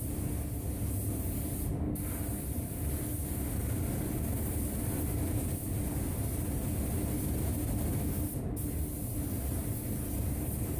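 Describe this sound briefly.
Air-fed paint spray gun hissing as it sprays paint onto car doors. The spray runs in long passes, broken by short gaps when the trigger is let off.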